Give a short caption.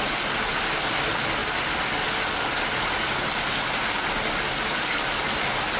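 Steady rain falling, a continuous even hiss with no let-up or thunder.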